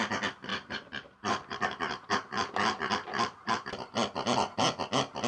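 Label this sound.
pig grunting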